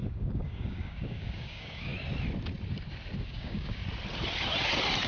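Wind buffeting the microphone with a steady low rumble, over the high whine of an RC car's Hobbywing Max6 1650kv brushless motor rising and falling with throttle. About four and a half seconds in, a louder rush of hiss swells and fades.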